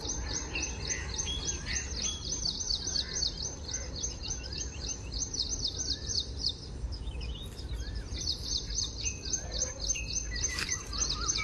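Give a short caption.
Morning chorus of small birds: long fast trills of high repeated notes and shorter whistled calls, over a steady low rumble.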